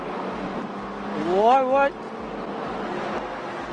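Steady road and engine noise inside the cabin of a Toyota Land Cruiser Prado 120 with its 4.0-litre six-cylinder petrol engine, driving along a street. A voice rises in pitch briefly about one and a half seconds in.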